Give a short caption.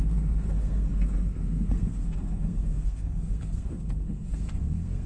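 Car engine and road rumble heard from inside the cabin while driving. The engine note rises and falls with speed.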